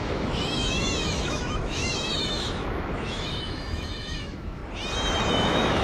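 A cat meowing repeatedly: five high-pitched calls, each under a second long with the pitch bending up and down, over a steady background hiss.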